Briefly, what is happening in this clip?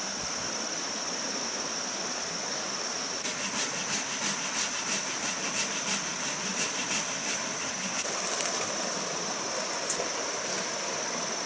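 Steady high-pitched insect drone, with scattered sharp knocks as bamboo is cut.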